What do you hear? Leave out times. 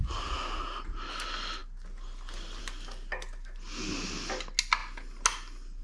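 Hand tools and engine parts being handled.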